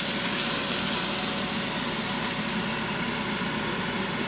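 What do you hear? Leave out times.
Patties of grain-free bread batter sizzling as they fry in oil in a skillet.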